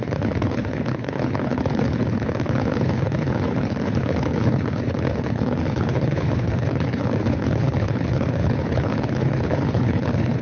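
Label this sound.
fireworks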